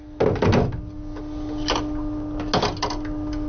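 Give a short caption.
Cordless DeWalt impact driver driving screws to mount a float switch on the fibreglass floor of a boat's bilge: short bursts of rapid ticking hammering.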